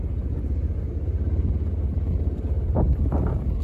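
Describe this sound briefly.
Low, steady engine rumble of a slow-moving vehicle.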